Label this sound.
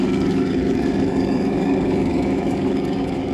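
RC car sound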